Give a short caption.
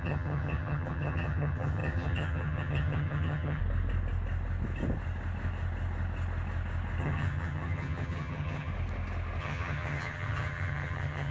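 Scania 144G 530 truck's 14-litre V8 diesel idling steadily.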